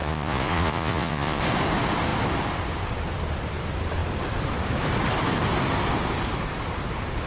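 A steady rushing noise with no tone in it, swelling twice: once about half a second in and again about five and a half seconds in.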